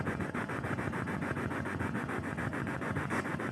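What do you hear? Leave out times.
Handheld spirit box (radio sweep device) scanning through stations.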